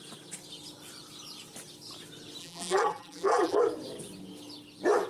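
Dog barking: three quick sharp barks about two and a half seconds in, then one more near the end. Birds chirp faintly in the background.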